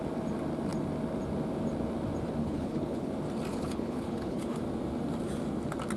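Steady low background rumble, with a few faint ticks about halfway through and again near the end.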